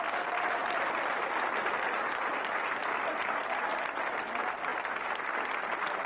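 Studio audience applauding, a steady dense clapping that keeps up without a break.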